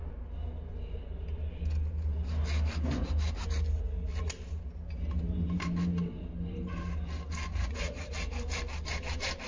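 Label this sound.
hand tool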